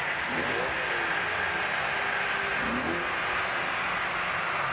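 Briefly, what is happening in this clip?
Audi RS4 Avant's engine at full throttle on a rolling-road dyno.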